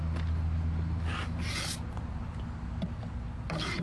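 An engine running steadily with a low hum. A short hiss or rustle comes between about one and two seconds in, and a brief sharp sound comes near the end.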